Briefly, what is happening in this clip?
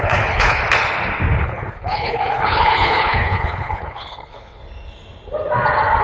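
A handball bouncing repeatedly on an indoor court floor, among players' voices.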